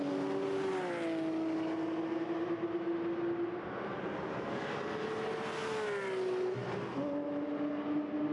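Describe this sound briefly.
Sports cars lapping a race circuit at high revs.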